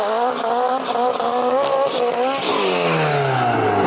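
VW Beetle drag cars' air-cooled flat-four engines running, their note wavering up and down and then falling steadily in pitch over the last second and a half.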